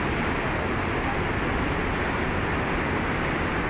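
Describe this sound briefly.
Mountain river in spate, its high, churning water rushing over rocks and rapids in a steady, loud, unbroken rush.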